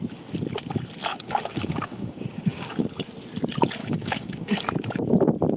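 Wet mud squelching and slapping as it is packed by hand, with splashes as clumps drop into shallow muddy water. Near the end, a steadier rush of water running out of a flexible plastic pipe joins in.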